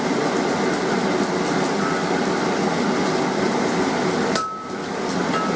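Hammer blows on a glowing bar of 16 mm square mild steel on an anvil, over a steady rushing noise. About four and a half seconds in there is a clear ringing strike, and another about a second later.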